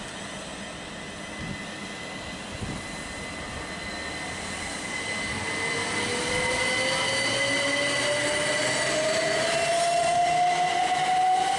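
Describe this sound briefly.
Electric multiple-unit passenger train pulling away and accelerating past along the platform.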